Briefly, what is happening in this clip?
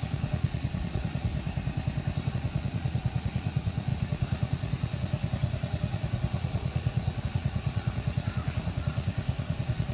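Steady, high-pitched chorus of cicadas, the loudest sound throughout, over a low steady throb.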